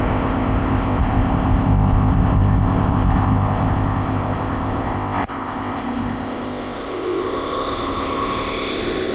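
Steady low rumble of a light-rail train, broken off abruptly a little over halfway. Then an older Muni Breda light-rail car pulls into the underground station, and a steady high whine joins its rumble in the last couple of seconds.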